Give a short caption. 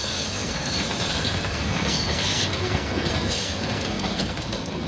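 A freight train led by GE diesel locomotives passing.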